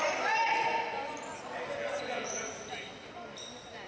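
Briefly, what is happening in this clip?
Basketball bouncing on a hardwood gym floor and sneakers squeaking during play, under the voices of spectators and players, all echoing in a large gym.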